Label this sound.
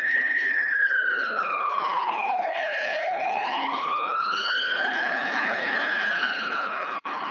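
siren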